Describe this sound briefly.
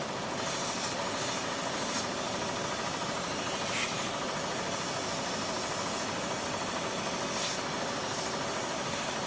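Milling machine running with its cutter working a cast-iron lathe cross slide.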